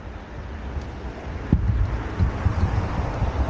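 Low, uneven rumble of wind buffeting the microphone, with a faint knock about two seconds in.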